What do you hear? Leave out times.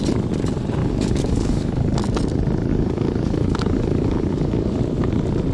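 Homebuilt electric tracked snow bike driving through snow, its dual NPC Black Max 3.8 HP electric motors and tracks making a steady low drive-and-churn noise, with scattered clicks and crackles from the tracks in the snow.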